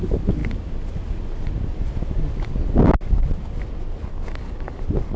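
Wind buffeting and jacket fabric rubbing on a camera microphone carried in a breast pocket, over a low rumble of street traffic. Just past two and a half seconds in there is a louder swell that cuts off abruptly in a brief dropout.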